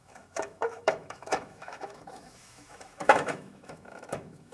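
Plastic wiring cover being fitted into the dryer's sheet-metal base: a series of sharp clicks and knocks, the loudest about three seconds in.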